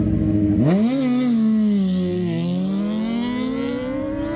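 Drag-racing motorcycle engine held at steady revs, then launched: about a second in the revs jump sharply, sag briefly, and then climb steadily as the bike accelerates away.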